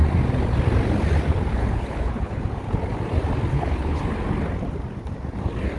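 Wind buffeting the microphone outdoors on a city walk, a steady rushing rumble over street background noise. It swells about a second in and eases off toward the end.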